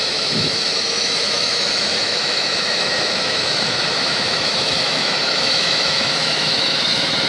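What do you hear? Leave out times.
Eurocopter EC135 helicopter running on the ground with its rotor turning.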